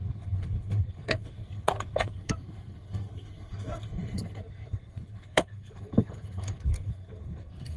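Scattered light clinks and knocks of a steel strainer and utensils against a steel cooking pot while rice and garnish are layered in, over a low steady hum.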